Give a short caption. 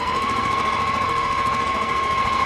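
Electric sewing machine stitching a seam through fabric and quilt batting.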